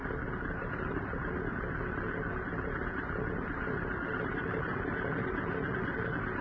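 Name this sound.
aircraft engine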